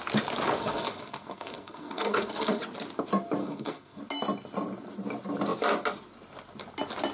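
Irregular clatter of hard objects being handled, clinking and knocking, with one ringing metallic clink about four seconds in and a sharp knock about five and a half seconds in.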